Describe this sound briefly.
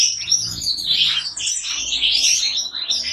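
Many goldfinches and canaries in an aviary singing and chirping all at once, a dense, continuous chorus of overlapping high twitters and trills.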